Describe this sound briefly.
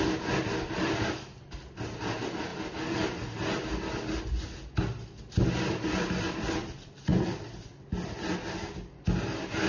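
Wooden rolling pin rolled back and forth over a plastic bag of crumbs on a table, crushing them finer: repeated rubbing strokes, with a few sharp knocks along the way.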